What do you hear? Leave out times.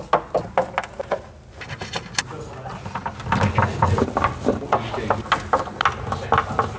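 A hand Phillips screwdriver driving screws through a steel runner carriage into the cabinet floor.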